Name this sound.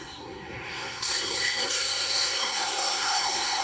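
angle grinder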